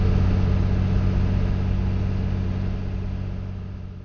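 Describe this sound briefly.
5.9 Cummins straight-six diesel swapped into a 1973 Travco 270 motorhome, running steadily at an even engine speed.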